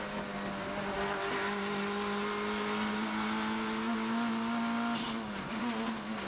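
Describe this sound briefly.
Onboard engine sound of a Kia GTS race car at race pace.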